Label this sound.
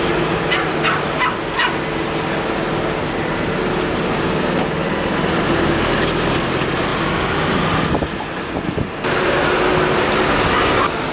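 bus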